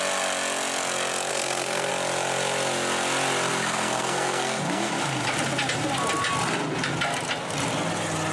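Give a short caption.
Engine of a lifted mud truck on tractor tyres revving hard through a mud pit, its pitch dropping and climbing again several times.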